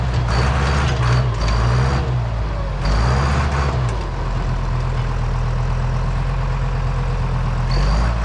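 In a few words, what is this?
tractor engine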